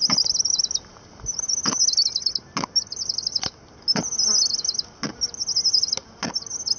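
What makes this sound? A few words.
weka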